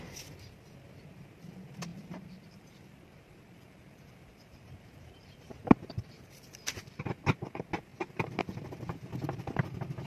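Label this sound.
guitar repair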